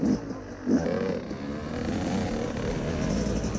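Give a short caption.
Two-stroke dirt bike engine revving up and down on throttle, heard from a helmet camera on the rider, over a rough trail.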